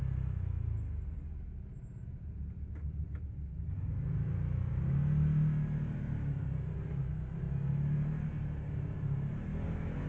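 Can-Am Maverick Sport 1000R side-by-side's V-twin engine running while driving, easing off about one and a half seconds in and picking up again a couple of seconds later. Two faint clicks come in the lull.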